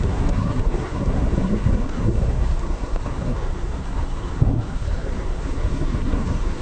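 A vehicle moving along the road, with heavy, uneven wind rumble on the microphone.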